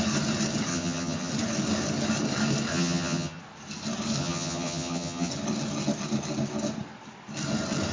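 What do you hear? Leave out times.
Sesame seeds being worked in a cooking vessel.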